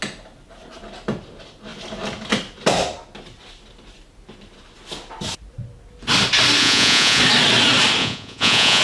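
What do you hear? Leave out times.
Scattered knocks and clatter of building work.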